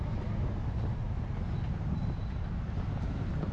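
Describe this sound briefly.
Street ambience: a steady low rumble of traffic mixed with wind buffeting the microphone.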